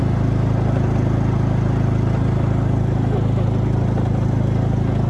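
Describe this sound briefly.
Riding lawn mower's engine running steadily at an even speed while mowing through grass and dry leaves, heard from the driver's seat.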